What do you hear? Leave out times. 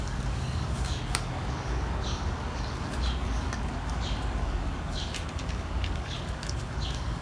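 A cat crunching dry kibble, with irregular sharp crunches.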